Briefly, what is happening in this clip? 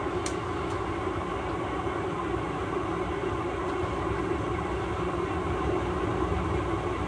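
A steady, even rumbling noise.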